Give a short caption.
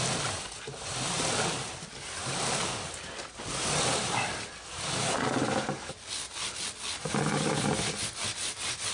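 Stiff chain brush scrubbing the bottom run of a kerosene-soaked Honda Africa Twin motorcycle drive chain in back-and-forth strokes.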